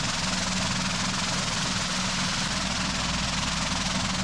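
Vibratory bowl finisher running, its ceramic media churning starter drive gears under a water spray to clean and polish them: a steady, loud noise over a low hum.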